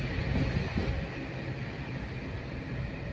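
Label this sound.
train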